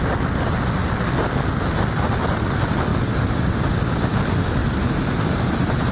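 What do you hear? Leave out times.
Loud, steady wind rush buffeting the microphone of an onboard camera on a small aircraft in flight, with no clear engine or motor tone standing out.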